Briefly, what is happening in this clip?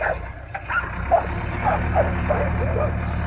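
John Deere backhoe loader's diesel engine running under load as its front bucket pushes dry dirt.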